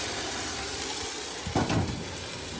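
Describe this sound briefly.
Kadi batter sizzling and hissing as it hits the hot wok of fried green onions, the hiss slowly dying down. A few knocks of the steel pot and wooden spatula against the wok.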